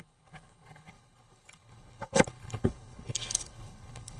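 A few faint clicks and knocks of parts and cables being handled inside an open steel desktop PC case. The sharpest come in the middle, with softer rustling ticks near the end.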